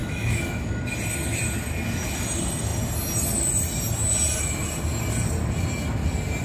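Freight train's autorack cars rolling slowly past: a steady rumble of steel wheels on rail with a thin, high-pitched wheel squeal running over it.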